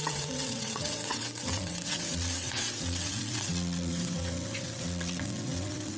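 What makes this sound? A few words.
frying rice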